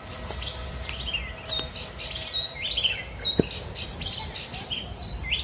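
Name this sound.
birds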